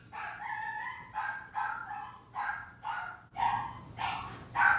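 A small dog barking in a rapid run of high-pitched yips, about two or three a second, getting louder from about three seconds in.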